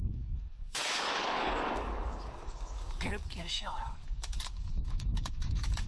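A single hunting gunshot about a second in, its echo rolling off over the next second, fired at a whitetail buck from a tree stand. Scattered sharp clicks and knocks follow.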